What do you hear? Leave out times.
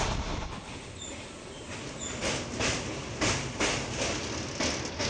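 ICF passenger coach running at speed.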